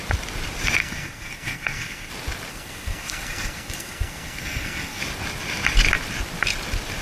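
Low, uneven rumble of handling and rustle on a body-worn GoPro's microphone, with a few short, sharp clicks scattered through, two of them close together about two-thirds of the way in.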